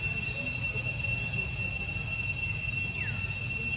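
Steady high-pitched drone of insects, one unchanging tone with a higher overtone, over a low rumble. A faint falling chirp comes about three seconds in.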